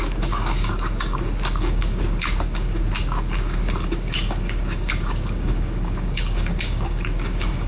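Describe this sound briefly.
Biting and chewing a fresh winter bamboo shoot: many short, crisp crunches that keep on through the whole stretch, with the shoot's layers being pulled apart by hand, over a low steady hum.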